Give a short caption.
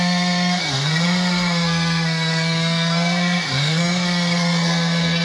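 Two-stroke chainsaw cutting into a teak trunk at full throttle.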